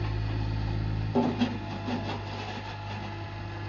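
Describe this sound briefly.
Kubota U25-3 mini excavator's three-cylinder Kubota diesel engine running, its note rising and falling several times as the boom and arm are worked, with scattered sharp clanks.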